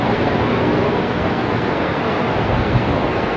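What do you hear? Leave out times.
Distant ocean surf: a steady, even wash of sound with no single wave break standing out.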